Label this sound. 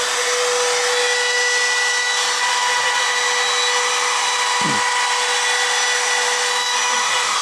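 router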